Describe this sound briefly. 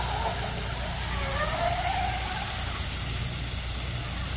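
Electric RC boat running across a pond at speed, its motor and hull spray heard from the bank.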